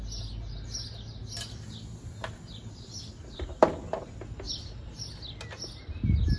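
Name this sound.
bird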